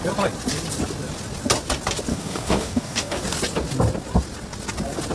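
Indistinct, low murmuring voices with scattered sharp clicks and knocks.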